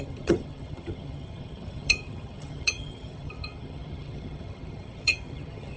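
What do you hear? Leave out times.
Steel spanner clinking against the hydraulic fittings and pipework of a tipper truck's pump as a fitting is worked on.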